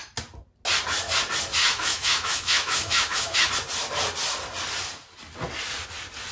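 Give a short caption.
Hand scraping and scrubbing on a tile floor around a cast iron toilet flange, clearing old wax and silicone sealant: repeated rubbing strokes in several separate stretches that stop abruptly between them, quick and regular in the later stretch.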